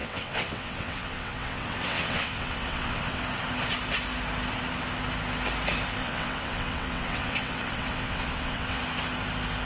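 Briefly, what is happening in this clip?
Siemens Desiro diesel multiple unit passing close by.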